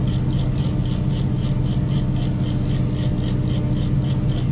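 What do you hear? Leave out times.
Mobile crane's diesel engine running steadily during a heavy lift, a constant low drone with a fast, even pulse over it.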